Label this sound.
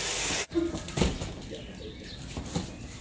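voice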